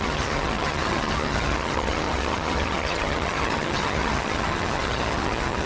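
Steady rushing of flowing river water, with a few faint small ticks.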